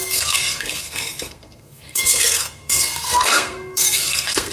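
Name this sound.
spatula stirring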